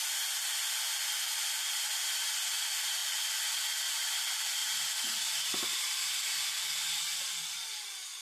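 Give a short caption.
Slow-speed dental contra-angle handpiece spinning a size 2 Gates Glidden drill in a tooth's root canal. It gives a steady hissing whine while it clears out gutta-percha to open a post space.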